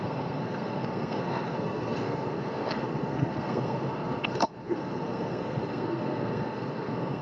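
Fast, shallow mountain river rushing over rocks, a steady rushing noise. A single sharp click a little under four and a half seconds in.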